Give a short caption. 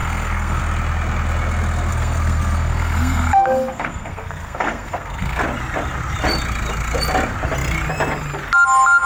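Diesel engine of an ACE mobile crane running and working harder as it hoists timber logs.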